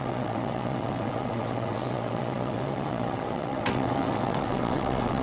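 A 1997 Sanyo-built Electrolux 7500 BTU window air conditioner running with a steady low hum and the rush of its fan. About three and a half seconds in there is a single sharp click, then a couple of faint ticks.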